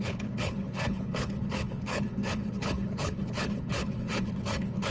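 A carrot rubbed up and down a stainless steel box grater in quick even strokes, about four a second, each a short rasp. A steady low hum runs underneath.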